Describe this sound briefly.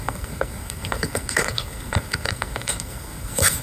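Fingernails tapping and scratching on a plastic toner bottle and its white plastic cap: quick, irregular light clicks throughout.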